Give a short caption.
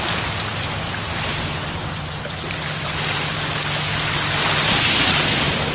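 Small ocean waves breaking and washing up on a sandy beach.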